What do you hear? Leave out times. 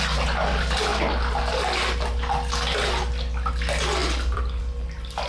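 Water splashing and sloshing in a small pool as a baby monkey plays in it, in irregular bursts.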